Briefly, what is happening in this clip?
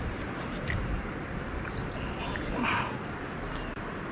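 Riverside ambience: a steady low rush.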